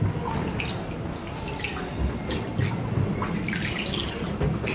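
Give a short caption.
Canal water lapping and dripping around a gondola as it passes under a stone bridge, with irregular small splashes.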